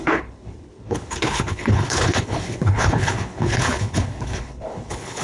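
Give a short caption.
Hands rummaging in a cardboard box, rustling and crinkling the plastic wrap around a power router, with irregular small clicks and scrapes.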